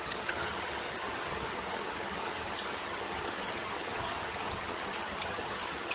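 NeoCube neodymium magnet spheres clicking against each other as a line of them is drawn off the cube: a string of light, sharp clicks at irregular intervals, sometimes several close together.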